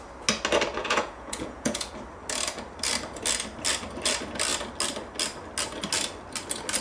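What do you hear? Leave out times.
Socket ratchet wrench clicking in runs of rapid clicks as the bolts holding a wooden cutting jig are loosened.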